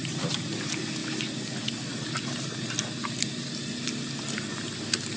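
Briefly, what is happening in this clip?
Ten-day-old piglets snuffling and grunting at close range, with scattered sharp clicks and rustles as they nose about.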